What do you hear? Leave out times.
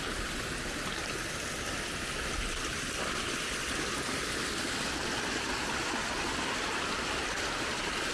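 Water running steadily in a stream, an even rushing hiss.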